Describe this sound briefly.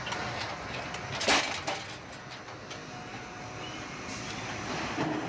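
Sawmill log-handling machinery running: a log feeder and roller conveyor moving a log, with a steady mechanical noise.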